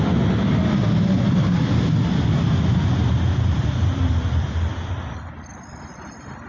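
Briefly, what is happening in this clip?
Vienna U6 light-rail train running along the tracks: a loud, steady rail rumble with a faint motor whine that rises and falls.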